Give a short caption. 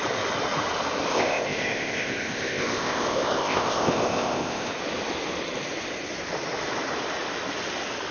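Small ocean waves breaking and washing up a pebbly shore.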